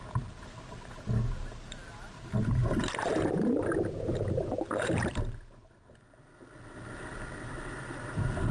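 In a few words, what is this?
surf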